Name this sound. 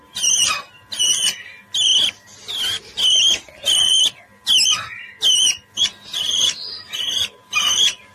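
budgerigar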